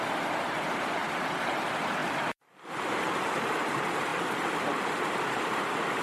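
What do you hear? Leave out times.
Steady rush of river water spilling over a low stone weir.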